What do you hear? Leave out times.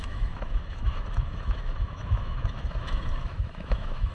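Downhill mountain bike ridden fast over a dirt trail: a steady rush of wind buffeting the camera microphone, the tyres rolling over dirt, and frequent rattles and knocks from the bike over rough ground.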